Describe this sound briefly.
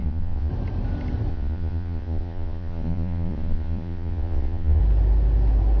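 Off-road 4x4 driving along a gravel track, heard from a camera on its hood: a steady rumble of engine, tyres and wind.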